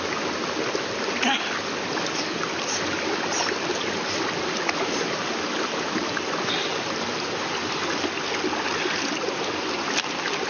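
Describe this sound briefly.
Rocky stream flowing steadily, with scattered small splashes and drips of water as a person wades and reaches into it.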